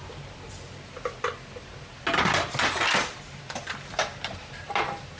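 Electric pressure cooker lid being set on the pot and turned shut: a quick cluster of metal clatters and knocks, then two single clicks.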